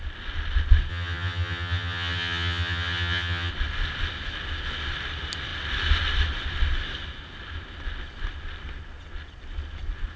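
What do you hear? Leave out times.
Mountain bike descending a rocky dirt singletrack: wind buffeting the camera microphone.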